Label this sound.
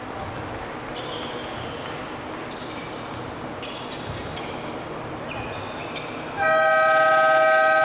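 buzzer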